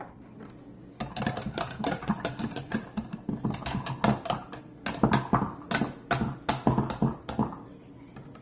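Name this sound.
whisk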